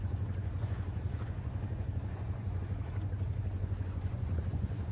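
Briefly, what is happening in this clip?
Boat engine running steadily with a low, evenly pulsing hum, while wind buffets the microphone.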